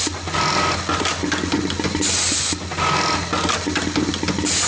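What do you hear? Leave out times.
Automatic button-feeding robot on an industrial button-sewing machine running through its cycles.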